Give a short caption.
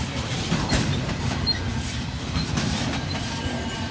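Double-stack container train's well cars rolling past on the rails: a steady rumble with sharp clacks from the wheels every so often.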